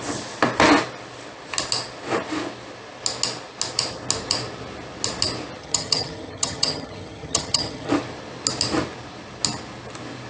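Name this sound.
computer keyboard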